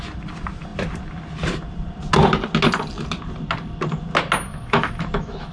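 Scattered light clicks and knocks as the camper's outdoor shower fittings and valve are handled, with one sharper click about two seconds in.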